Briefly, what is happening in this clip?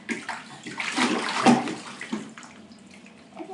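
Bath water splashing and sloshing in a plastic baby bathtub as an infant moves and kicks in it, in two stretches.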